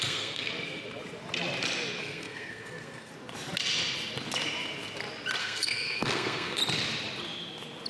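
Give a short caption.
Chestnut-wood fighting canes striking and clashing again and again in a canne de combat bout, each sharp crack ringing briefly in a large sports hall, with shoes squeaking on the gym floor between hits.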